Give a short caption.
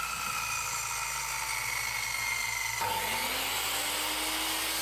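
A woodworking power tool runs and cuts into timber.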